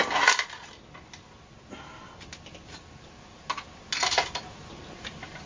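Small hard parts clattering and clicking as a small pot of screws and washers is handled, in a burst at the start and another about four seconds in, with scattered light ticks between.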